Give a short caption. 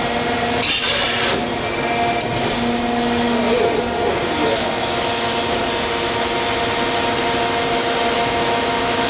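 Industrial plastics-processing machinery running steadily: a constant mechanical hum with several held tones over a noisy whirr, broken by a few sharp knocks and clanks.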